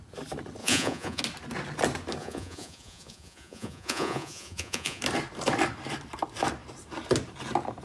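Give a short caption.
Irregular clicks, scrapes and rattles of hand tools and plastic trim as the screws holding a 2010 Camaro SS's rear lower spoiler are worked loose.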